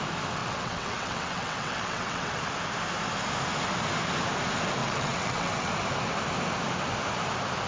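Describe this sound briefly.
Small waves breaking and washing up a sandy beach.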